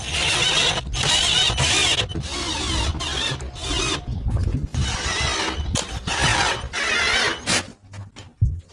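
Cordless drill-driver running in several short bursts, driving screws through steel hinges into the wooden edge of a door. A single knock near the end.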